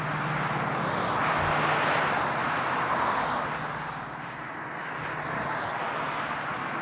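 Airplane flying past, a steady broad drone at first mistaken for a Camaro SS, mixed with the tyre noise of cars going by on the road. The noise swells a little early on and eases near the middle before rising again.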